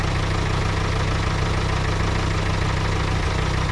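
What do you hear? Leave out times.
Farm tractor engine idling steadily.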